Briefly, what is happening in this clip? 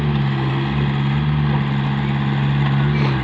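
Komatsu PC58 mini excavator's diesel engine running at a steady speed while the boom and bucket are worked.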